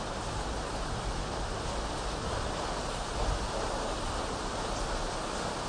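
Electric fan running with a steady whir and low hum, blended with the even hiss of rain, faint scattered ticks on top. A brief low swell comes about halfway through.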